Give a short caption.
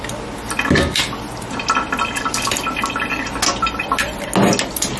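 Raw chicken being washed and scraped with a knife in a metal pot of salted water: faint dripping and splashing.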